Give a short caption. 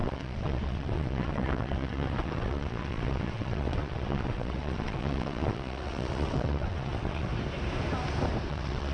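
Wind buffeting the microphone over a steady low rumble, as from travelling at speed in the open.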